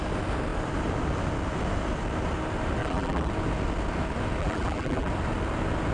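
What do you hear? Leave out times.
Aprilia 125 motorcycle with its single-cylinder four-stroke engine holding a steady cruising speed, its hum buried under a steady rush of wind on the microphone.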